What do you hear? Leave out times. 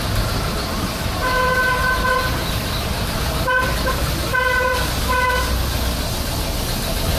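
Steady street and yard background noise.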